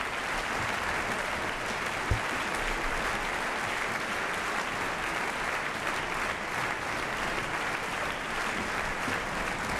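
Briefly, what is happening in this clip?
A concert-hall audience applauding steadily, dense clapping throughout.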